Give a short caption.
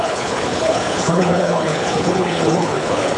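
Loud, steady din of a robotics competition arena: crowd voices and machine noise mixed together.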